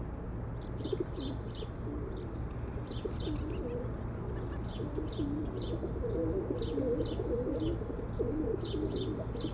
Hamburg, Deutschland - Pigeons
Binnenalster, Ballindamm. On the dock, pigeons flirting.